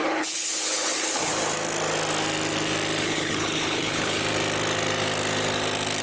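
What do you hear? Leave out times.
Pullmax reciprocating sheet-metal machine running, its upper joggling die stroking rapidly as a strip of 14-gauge cold-rolled steel is fed through to press in an offset.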